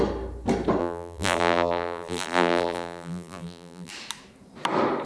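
A wood chisel being struck to chip a groove out of a wooden 4x4 beam: about ten sharp knocks at uneven intervals.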